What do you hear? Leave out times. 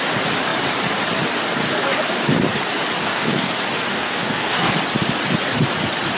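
Hail and heavy rain falling, a steady dense hiss.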